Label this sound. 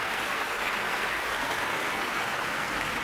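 applause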